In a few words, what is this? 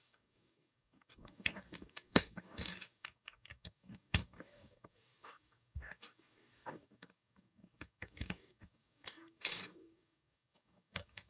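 LEGO bricks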